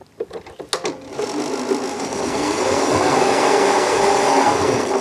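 A few clicks, then the electric motor and spinning cutting reel of a Toro eFlex battery-powered reel mower, fitted with a groomer unit, start up: a steady whirr that rises in pitch, levels off and eases slightly, then cuts off suddenly.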